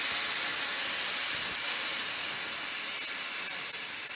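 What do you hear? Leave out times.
Stanier LMS Black Five 4-6-0 steam locomotive standing with its safety valves blowing off.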